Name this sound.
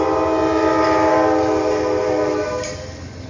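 train horn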